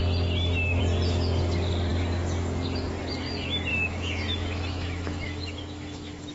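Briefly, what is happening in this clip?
Small birds chirping and twittering over a low steady hum, the whole sound slowly fading out.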